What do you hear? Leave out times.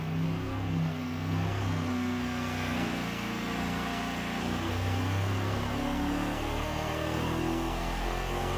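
Carbureted racing engine on an engine dynamometer making a wide-open-throttle pull, its pitch rising steadily as it climbs under load from about 3,300 to about 6,600 rpm.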